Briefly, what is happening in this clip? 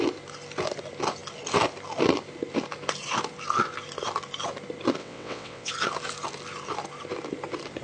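Close-miked biting and chewing of hard frozen matcha ice chunks: a dense, irregular run of loud crunches and crackles.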